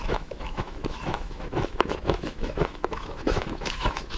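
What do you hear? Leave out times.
Close-miked chewing of dry freezer frost: a dense, irregular run of crisp crunches and crackles.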